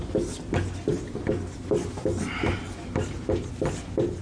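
Marker writing numbers on a whiteboard: a quick run of short taps and squeaks, about three a second, as each digit and line is stroked onto the board.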